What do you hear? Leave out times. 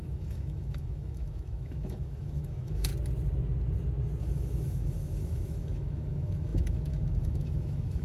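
A car driving slowly, heard from inside the cabin.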